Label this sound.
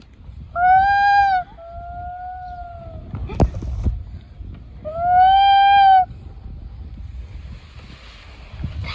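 ATV engine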